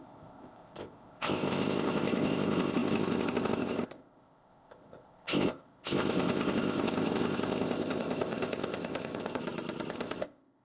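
Cordless impact wrench hammering rapidly as it tightens a mower blade bolt. The first run starts about one and a half seconds in and lasts about two and a half seconds. A short blip comes about five and a half seconds in, then a longer run of about four and a half seconds.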